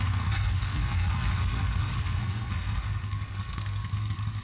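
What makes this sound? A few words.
motorcycle engine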